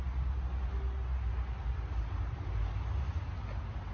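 A steady, uneven low rumble with no speech over it.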